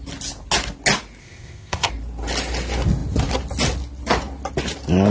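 Footsteps and rustling handling noise of a phone being carried by a man walking: short irregular knocks about every half second to second. A man's voice starts near the end.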